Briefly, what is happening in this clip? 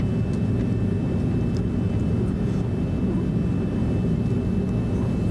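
Inside the cabin of an Airbus A330-300 taxiing onto the runway: a steady low rumble from its Rolls-Royce Trent 700 engines at taxi power, with a faint steady high whine.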